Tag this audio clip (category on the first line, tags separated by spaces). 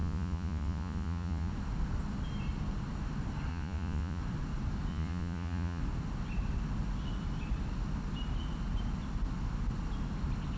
Soundscapes > Nature
phenological-recording meadow alice-holt-forest natural-soundscape nature soundscape raspberry-pi field-recording